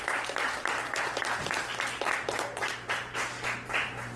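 Small audience applauding: hands clapping in a steady rhythm of about three or four claps a second, thinning out and dying away about four seconds in.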